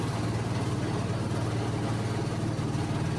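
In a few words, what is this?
boat engine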